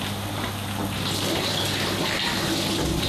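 Kitchen tap running, a steady hiss of water that starts about halfway through.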